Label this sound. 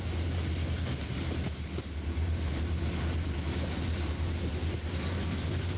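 train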